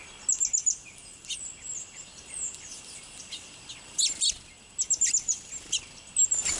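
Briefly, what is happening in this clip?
Small songbirds, house finches and sparrows among them, chirping while they feed at a seed-covered wooden picnic table: short high chirps and quick trills, mixed with sharp taps on the wood.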